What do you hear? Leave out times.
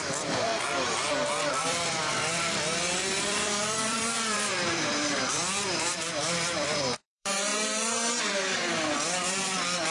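Several 1/5-scale gas RC cars' small two-stroke engines revving up and down as they race around the track, their overlapping whines rising and falling through the straights and turns.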